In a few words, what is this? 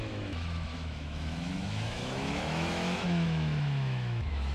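pickup truck engine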